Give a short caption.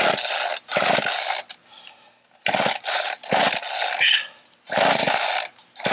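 Homelite gas chainsaw being pull-started.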